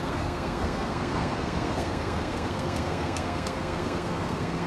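Steady city street traffic noise: a continuous rumble and hiss of vehicles.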